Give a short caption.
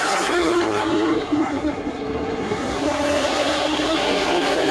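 Porsche 911 RSR's naturally aspirated flat-six race engine heard passing at a distance.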